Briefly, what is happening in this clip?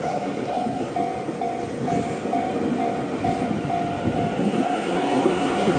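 An electric commuter train on the Tobu Tojo Line passing close by at a level crossing, its wheels rumbling steadily over the rails.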